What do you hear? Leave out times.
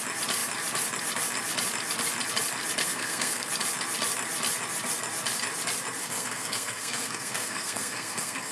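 Keller Jefferson model 601 power hacksaw running, its blade sawing back and forth through a solid aluminium bar in an even stroke-by-stroke rhythm.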